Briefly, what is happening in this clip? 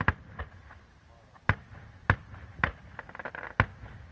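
Aerial fireworks shells bursting.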